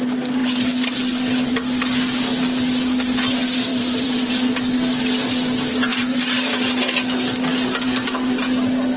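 Metal spatulas scraping and flipping rice noodles on a hot flat-top griddle, with a steady sizzle and irregular scrapes of steel on steel, over a continuous low hum.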